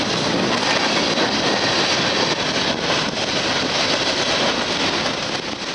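Freight cars of a passing Norfolk Southern train rolling by close at speed: a steady rumble and rush of steel wheels on the rails, with a few clacks about two and a half seconds in. The sound fades out near the end.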